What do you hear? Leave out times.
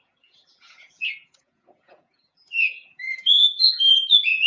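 Male pied bushchat (Saxicola caprata) singing.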